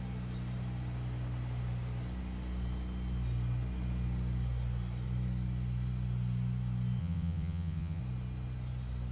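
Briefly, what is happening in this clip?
Small crawler bulldozer's diesel engine running steadily under load as the blade pushes a heap of loose dirt.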